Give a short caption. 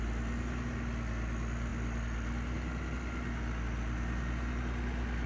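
Heavy diesel engines of earthmoving machines running steadily.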